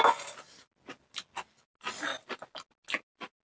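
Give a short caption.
Hand-eating noises: scattered short wet clicks of chewing and lip smacking.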